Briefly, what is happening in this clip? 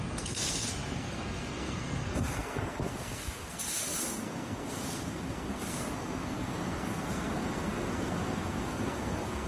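Several short bursts of compressed-air hiss from a pneumatic air line or air tool over a steady workshop background.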